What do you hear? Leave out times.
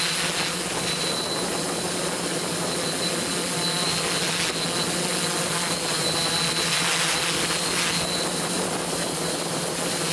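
Quadcopter motors and propellers buzzing steadily in flight, heard close up from the camera on board, with a high whine over the buzz.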